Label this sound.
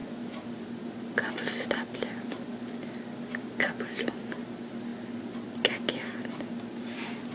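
whisper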